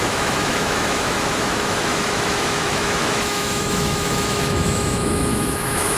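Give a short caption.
RC model plane's motor and propeller running steadily in flight, heard from the camera on board.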